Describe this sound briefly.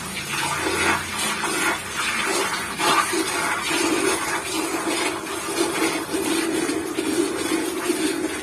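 A cow being milked by hand: streams of milk squirting from the teats with a soft hissing sound.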